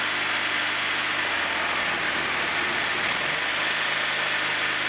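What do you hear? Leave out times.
A few clicks.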